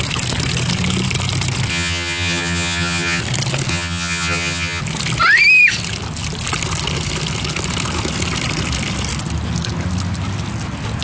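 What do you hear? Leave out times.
Water running from a drinking-fountain spigot and splashing into a steel dog bowl.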